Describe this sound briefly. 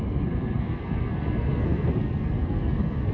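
Surf washing up the beach and wind buffeting the microphone, with a steady engine drone underneath.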